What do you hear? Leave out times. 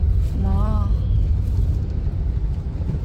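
Muddy floodwater rushing across a road, a steady low rushing noise.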